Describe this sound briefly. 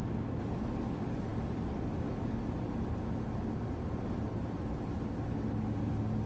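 Chevrolet Avalanche Z71's V8 engine and road noise heard from inside the cab while driving.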